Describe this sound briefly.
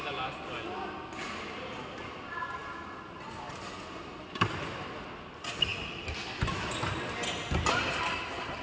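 Badminton rally.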